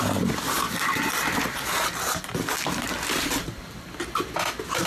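Hands rustling and crinkling cardboard and packing material while digging a boxed figure out of a mystery box, with scattered light clicks and taps; it goes quieter a little before the end, then a few sharper taps.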